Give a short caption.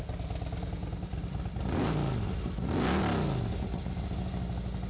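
Harley-Davidson Screamin' Eagle 103 V-twin idling through a 2-into-1 Thunderheader exhaust.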